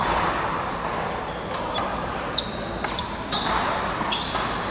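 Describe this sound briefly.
Small rubber handball repeatedly smacked against the wall and bouncing off the floor during a rally, sharp smacks scattered through the whole stretch and echoing in the hall. Short high squeaks of sneakers on the court floor come in between.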